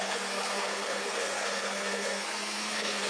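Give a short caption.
Countertop blender motor running steadily, pureeing chopped sweet potato with water into a thick liquid.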